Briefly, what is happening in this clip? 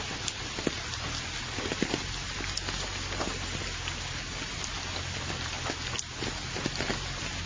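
Steady rain falling into a puddle and onto a stony path: an even hiss with many separate drops ticking on the water.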